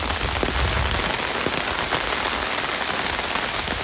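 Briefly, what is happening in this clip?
Heavy rain falling on an umbrella, a dense steady hiss packed with separate drop hits close by.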